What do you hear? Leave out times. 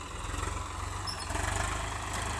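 Diesel engines of farm tractors with loaded soil trailers running, along with a backhoe loader working.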